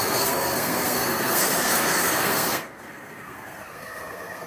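Flamethrower's gas flame blasting onto dry ice: a loud, steady rushing noise that cuts off suddenly about three seconds in, leaving a much quieter steady background noise.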